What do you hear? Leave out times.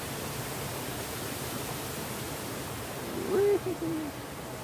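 Shallow stream rushing steadily over rocks and a small waterfall.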